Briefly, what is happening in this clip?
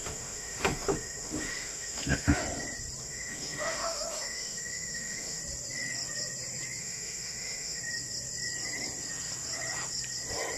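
Night insects chirping in a steady, high, pulsing trill, with a few light knocks scattered through.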